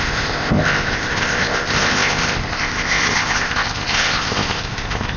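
Footsteps on a cobbled street, an irregular gritty scuffing with a sharp knock about a second in.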